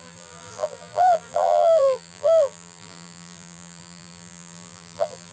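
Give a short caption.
Spotted dove cooing.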